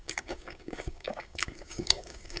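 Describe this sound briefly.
Close-up chewing of a bite of burger with crisp lettuce: a steady run of wet smacks and crunchy clicks from the mouth, without pause.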